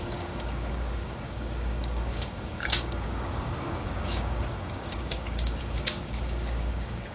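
Kitchen scissors snipping at a large whole fish being cleaned, giving several separate sharp clicks of the blades, the loudest about three seconds in and about six seconds in, over a steady low hum.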